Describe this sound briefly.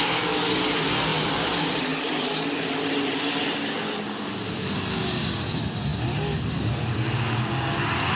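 A field of dirt modified race cars' V8 engines running around the oval, their pitch rising and falling as the cars accelerate and ease off through the laps, dipping briefly in loudness a few times.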